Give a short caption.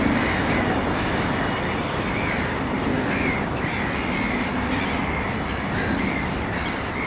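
2TE116U two-section diesel locomotive running light past and away.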